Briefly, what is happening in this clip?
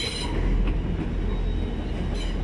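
Electric multiple-unit train moving through the station with its wheels squealing on the rails: several high, overlapping squeal tones that swell and fade over a steady low rumble.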